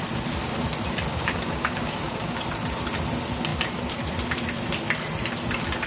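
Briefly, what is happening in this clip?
Batter-coated shapla (water lily stem) pakoras deep-frying in hot oil: a steady sizzle full of scattered crackles and pops.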